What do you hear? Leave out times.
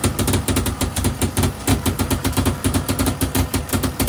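Sailboat's onboard motor machinery running hard with a fast, even knocking rhythm.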